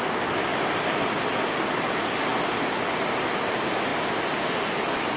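Fast-flowing floodwater rushing past, a loud, steady, even noise.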